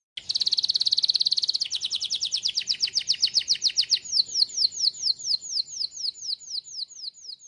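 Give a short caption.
Domestic canary singing a learned plain prinia (prenjak sawah) phrase: a short high warble.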